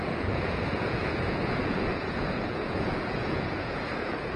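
Steady rush of sea surf washing against rocks, with wind noise on the microphone.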